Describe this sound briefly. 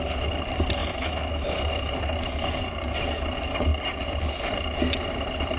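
Mountain bike climbing a rough dirt track, heard from a camera mounted on the bike: a steady rumble of tyres and wind with a few sharp clicks and rattles from the bike over bumps.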